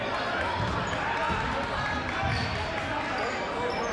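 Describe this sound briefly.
Dodgeballs thumping on a hardwood gym floor now and then, under steady chatter and calls from many players, echoing in a large gymnasium.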